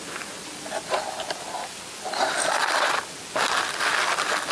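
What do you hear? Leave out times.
Muffled crunching and scraping as grass and leaves rub and press against the camera's housing.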